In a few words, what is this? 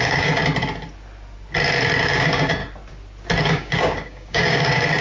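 Stirling engine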